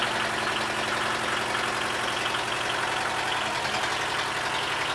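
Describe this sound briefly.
Compact tractor's engine running steadily while pulling on a strap tied to a large log.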